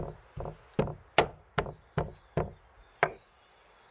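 A stone pestle pounding walnuts in a stone mortar: about eight dull knocks, two or three a second, stopping a little over three seconds in.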